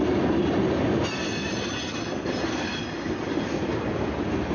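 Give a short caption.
Freight train cars rolling past: steady rumble and clatter of steel wheels on the rails, with high-pitched wheel squeal coming and going several times.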